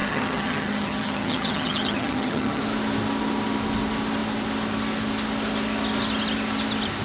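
Distant GE U20C diesel-electric locomotive, its twelve-cylinder engine running with a steady low hum that shifts slightly near the end as a freight train approaches. Two short clusters of high chirps come through over it.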